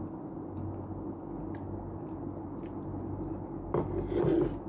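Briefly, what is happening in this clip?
A person eating spaghetti.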